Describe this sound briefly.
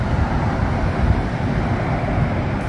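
Outdoor street noise.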